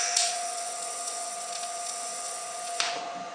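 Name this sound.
welder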